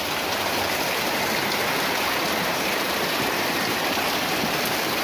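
Steady rush of flowing river water, an even noise without breaks.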